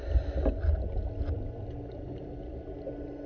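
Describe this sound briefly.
A diver's breathing regulator heard underwater.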